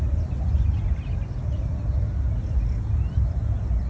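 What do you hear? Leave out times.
Park ambience: wind rumbling on the microphone, with birds chirping faintly.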